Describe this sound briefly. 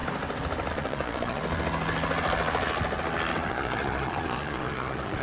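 Light helicopter running on the pad with its engine and main rotor turning, a steady low engine drone under the rotor.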